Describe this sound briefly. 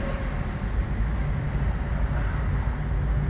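Steady low rumble of a car driving in heavy highway traffic, heard from inside the cabin: engine and tyre noise with no sharp events.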